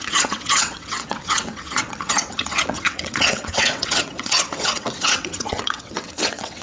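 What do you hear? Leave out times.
Golden retriever chewing cucumber pieces: a dense, irregular run of wet, crisp crunching and smacking.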